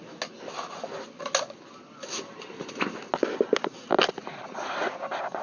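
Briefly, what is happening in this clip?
Irregular scuffling and rustling with many sharp clicks and taps, from a puppy scrambling after a cat toy on carpet and bedding while the phone filming it is handled.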